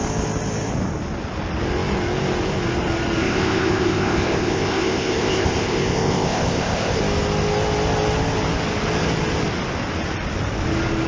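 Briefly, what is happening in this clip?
Dirt late model's 604 crate small-block V8 heard from inside the car at racing speed. The engine revs climb.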